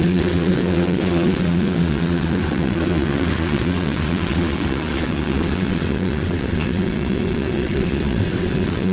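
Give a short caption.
Freight train of tank cars and covered hoppers rolling past, a steady rumble of steel wheels on the rails.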